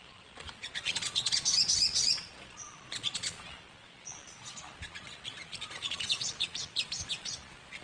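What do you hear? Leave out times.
Sogon birds calling.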